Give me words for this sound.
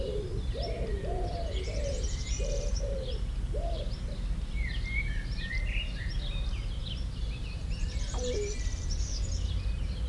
Soundscapes > Urban
20250609-09h42 Albi Cimetière de la Madeleine OKM1
Subject : A binaural recording of Madeleine's cemetery. Facing east (not even perpendicular to the path, just est) Date YMD : 2025 06 09 (Monday) 09h42 Location : Pratgraussal Albi 81000 Tarn Occitanie France. Outdoors Hardware : Tascam FR-AV2, Soundman OKM1 Binaural in ear microphones. Weather : Clear sky 24°c ish, little to no wind. Processing : Trimmed in Audacity. Probably a 40hz 12db per octave HPF applied. (Check metadata) Notes : That day, there was a triathlon going on.
Tarn, OKM-1, Occitanie, monday, In-ear-microphones, City